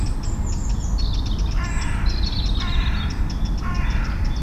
08:59 Berlin, Königsheide, Teich - pond ambience
Deutschland, May 2022